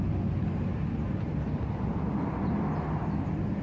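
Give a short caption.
Steady low outdoor rumble with a faint continuous hum underneath, with no distinct events.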